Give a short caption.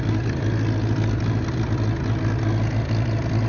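1958 Massey Ferguson 35 tractor's four-cylinder engine, running on TVO, pulling steadily along the road at an even engine speed.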